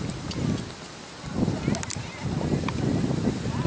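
Horse cantering on grass turf, its dull hoofbeats coming in an uneven patter, with a quick cluster of sharp clicks about halfway through.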